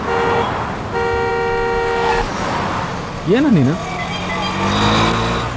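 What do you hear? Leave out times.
Busy city street traffic: engines of buses, cars and motorbikes running.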